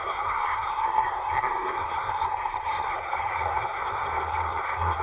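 Electric Formula Student race car's drive motor whining, its several tones falling steadily in pitch as the car slows to a stop, over a steady rushing wind and tyre noise.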